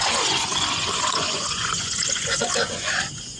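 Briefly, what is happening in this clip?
Milky white liquid poured from a steel bowl into a steel tumbler.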